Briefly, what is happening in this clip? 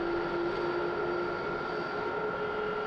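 Airbus A350-900's Rolls-Royce Trent XWB turbofan engines at takeoff thrust during the takeoff roll and climb-out.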